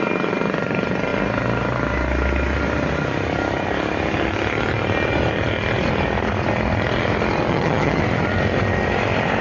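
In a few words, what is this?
mini bike engine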